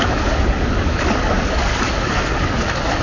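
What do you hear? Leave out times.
Small waves washing steadily over a sandstone rock platform at the sea's edge, with a low rumble underneath.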